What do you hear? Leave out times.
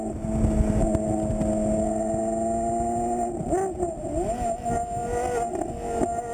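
Porsche Carrera GT's V10 engine heard right at the exhaust outlet while driven hard, its pitch climbing and dropping repeatedly with sudden jumps at the gear changes.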